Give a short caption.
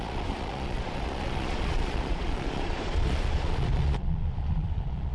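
Waves and boat wake splashing, with heavy wind buffeting the microphone and a motor yacht's engines running underneath.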